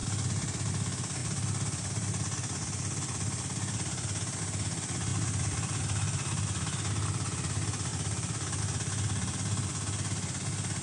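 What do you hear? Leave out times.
Tracked orchard air-blast sprayer at work: its 192-type single-cylinder diesel engine running steadily, with the steady rush of air from the 600 mm fan blowing out spray mist.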